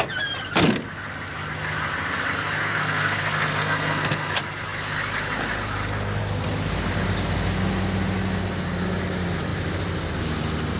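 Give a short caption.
Car running and driving.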